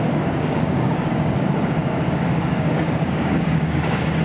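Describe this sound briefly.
KiHa 75 diesel railcar under way, heard from inside the car: a steady diesel engine drone with the running noise of the wheels on continuous welded rail.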